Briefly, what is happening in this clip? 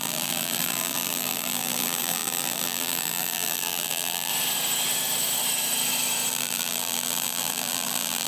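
Electric stone saw running on a guide rail as it cuts a bevel along the edge of a marble slab.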